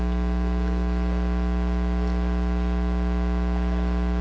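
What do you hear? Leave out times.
Steady electrical mains hum on the recording, a buzz made of many evenly spaced tones, with a few faint small rustles.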